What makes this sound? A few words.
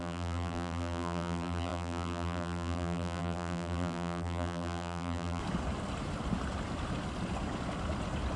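water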